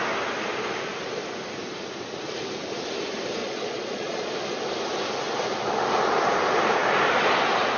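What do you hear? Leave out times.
Ocean surf breaking on a beach.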